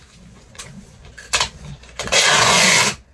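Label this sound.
packing tape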